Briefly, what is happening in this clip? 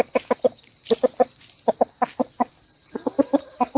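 Chicken clucking in repeated quick runs of short calls.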